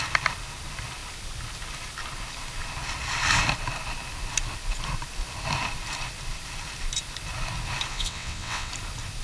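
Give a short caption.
Steady low wind rumble on the microphone, with scattered soft rustles and light clicks as a fishing rod and spinning reel are handled.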